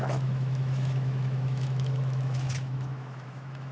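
Steady low hum of an idling car engine, with a few light clicks and rustles of the camera being handled.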